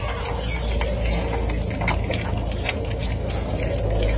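25-day-old Catahoula bulldog puppies lapping and slurping a wet mash of dog food softened in goat milk, with many small, irregular wet smacks and clicks.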